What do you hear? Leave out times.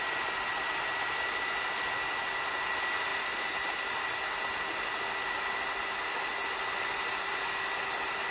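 Scattered clicks and knocks of metal parts being handled.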